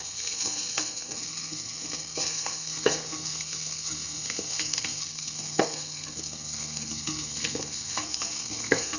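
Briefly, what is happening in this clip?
Sliced onions and whole shallots sizzling in oil in a steel pan as they are stirred, with a steady frying hiss and irregular scrapes and knocks of the stirring utensil against the pan.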